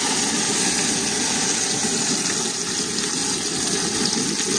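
Elk roast searing in hot bacon fat in a cast-iron Dutch oven: a steady sizzle that starts as the meat is laid in.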